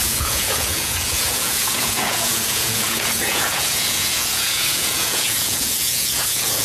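A jet of water from a garden hose hisses steadily as it sprays over an elephant calf and the wet ground, with a few short knocks.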